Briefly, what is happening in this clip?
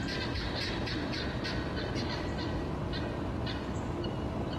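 Outdoor summer animal chorus.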